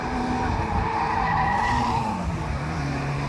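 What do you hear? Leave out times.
Several Mini 1000-class race cars running hard through a corner one after another, their roughly 1000cc four-cylinder engines at high revs.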